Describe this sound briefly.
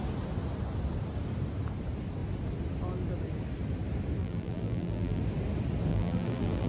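Loud, steady rush of the Waikato River's white-water rapids at Huka Falls, an unbroken wash of water noise.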